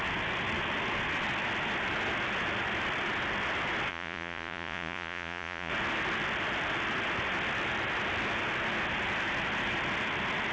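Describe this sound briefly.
TECO corn dryer running: a loud, steady rushing roar.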